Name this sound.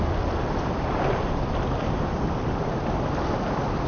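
boat engine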